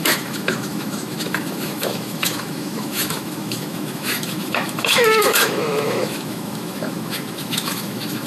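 Pieces of a wooden dog puzzle toy clicking and knocking as a Boston terrier noses at them for treats. About five seconds in the dog gives a short whine that falls in pitch.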